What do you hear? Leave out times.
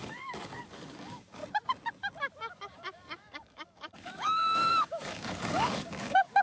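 Children shouting and squealing while sledding on snow.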